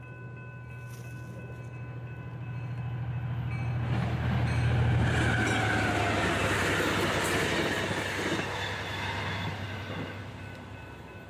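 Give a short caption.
A Trinity Railway Express commuter train approaching and passing.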